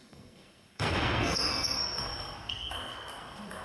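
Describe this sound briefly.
Table tennis rally in a gym hall: a plastic ball clicking sharply off bats and table, with short high squeaks of shoes on the floor. Later comes a denser stretch of rapid clicks and hiss, with voices in the hall.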